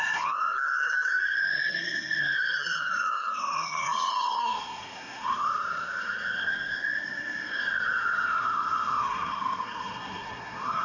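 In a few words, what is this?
fire engine siren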